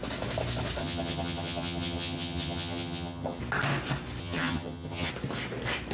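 A plastic seasoning shaker shaken quickly over a bowl, the granules rattling in rapid strokes for about three seconds; then two sharp clicks as the lid is snapped back on.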